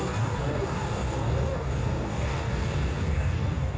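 Jet airliner's engines on the runway, a steady, loud rush of noise heavy in the low end.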